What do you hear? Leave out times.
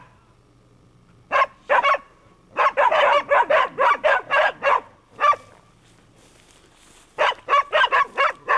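Pig dog barking at a bailed wild pig (a sow): fast runs of sharp barks with short pauses. This is the bay that tells hunters the dog has the pig held up.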